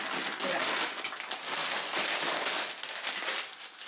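Plastic packaging crinkling and rustling as it is handled: a pair of pants in a clear plastic bag pulled out of a plastic mailer and held up. It is loudest at the start and dies down toward the end.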